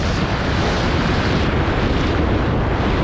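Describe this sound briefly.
Wind rushing over a GoPro action camera's microphone during a fast ski descent, with the skis hissing and scraping over groomed snow.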